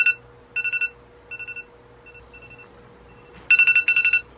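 Alarm clock ringing in rapid trills: a loud burst at the start, shorter fainter bursts through the middle, and a long loud trill again near the end.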